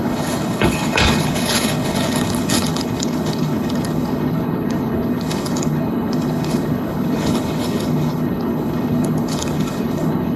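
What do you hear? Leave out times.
Chef's knife slicing raw duck breast on a wooden cutting board: soft wet squishing of plastic-gloved hands on the meat, with a few sharp knocks of the blade on the board.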